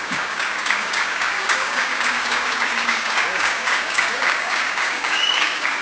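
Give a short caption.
Sustained applause from a large seated audience, many hands clapping steadily at an even level.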